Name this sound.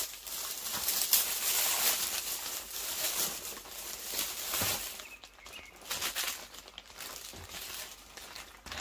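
plastic bag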